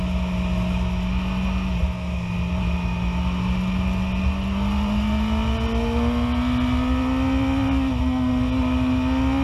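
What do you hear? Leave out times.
BMW S1000RR's inline-four engine, heard from the rider's seat over wind rush, in third gear.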